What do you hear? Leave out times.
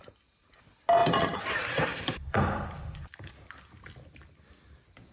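Kitchen handling sounds: a steel pot and pan clattering, with thick macaroni and cheese poured and scraped into a steel pan. There are several sudden knocks.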